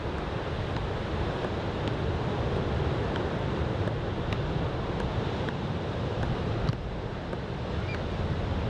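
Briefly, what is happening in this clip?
Ocean surf from a typhoon swell washing steadily onto a sandy beach, with wind buffeting the microphone.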